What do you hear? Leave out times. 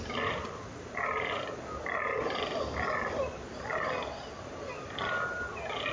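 A herd of fallow deer mewing.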